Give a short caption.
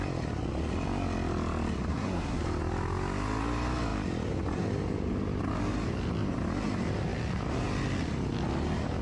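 Yamaha YFZ450R sport ATV's single-cylinder four-stroke engine, racing over rough off-road terrain and heard close from an on-board camera. The engine revs up and down over and over as the throttle opens and closes.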